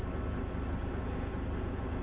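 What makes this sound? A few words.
nail clipper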